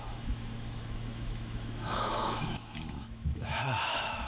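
A man's loud breathy sighs, twice, about two seconds in and again near the end, as he savours a glass of red wine like a connoisseur; a low steady hum runs underneath.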